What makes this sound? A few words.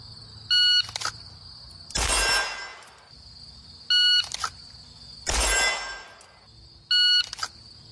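pistol shot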